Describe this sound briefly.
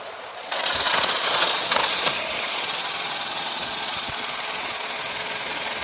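Motorised Lego high-speed passenger train running along plastic track.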